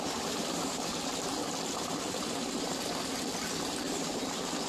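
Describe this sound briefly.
Water running steadily from the spouts of a stone mountain-spring fountain, an even unbroken rush.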